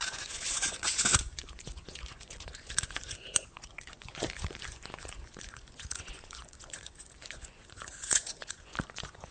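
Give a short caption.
Dogs crunching and chewing popcorn close to the microphone: irregular crisp crunches.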